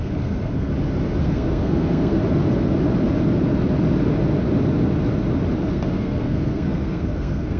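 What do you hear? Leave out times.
Steady rumble of a Boeing 737-800's jet engines and airflow heard inside the passenger cabin during landing.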